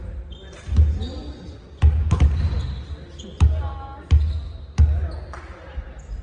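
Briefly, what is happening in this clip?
Indoor volleyball rally in a gymnasium.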